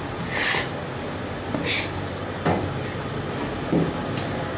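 Scattered knocks and thumps, about a second apart, with brief rustling, from a person clambering up onto a fire truck's diamond-plate metal rear step.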